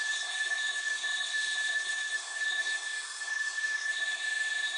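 Bandsaw with an aggressively set half-inch blade cutting through thick black walnut: a steady high whine over the hiss of the cut, dipping briefly a little past halfway.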